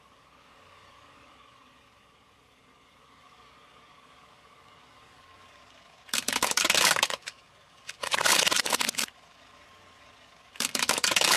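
Small plastic toy airplanes crunching and cracking under a car tyre as it rolls over them: three loud crackling crunches of about a second each, the first starting about halfway in, the last near the end.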